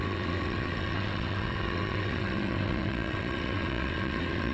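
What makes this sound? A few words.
ATV engine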